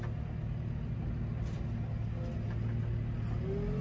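JCB 535-95 telehandler's diesel engine running steadily, heard from inside the cab as the loaded boom is raised toward the top of a straw stack. A faint whine rises in near the end.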